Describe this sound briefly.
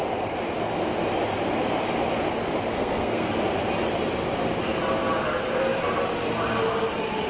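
Hankyu 8300 series electric train running along an underground station platform: a steady rumble of wheels and running gear, echoing in the enclosed station.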